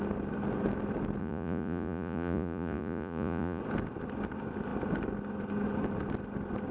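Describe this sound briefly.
Kawasaki KLR650 single-cylinder four-stroke engine running at a steady cruise, with tyre and wind noise and scattered small clicks.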